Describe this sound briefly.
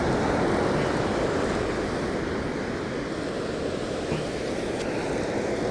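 Surf washing onto a sandy beach, mixed with wind on the microphone: a steady rushing noise.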